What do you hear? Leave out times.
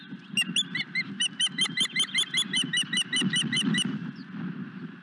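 Osprey calling.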